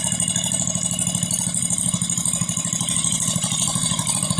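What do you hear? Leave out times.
Wheel Horse garden tractor's engine running steadily under load as it pulls a weighted sled.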